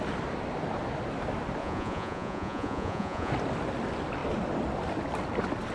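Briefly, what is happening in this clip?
River water rushing steadily over a drop in the riverbed, an even noise with no break.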